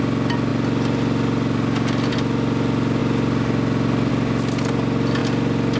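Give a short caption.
Ingersoll 7020L garden tractor's engine running steadily at one constant speed, heard close up from the tractor itself.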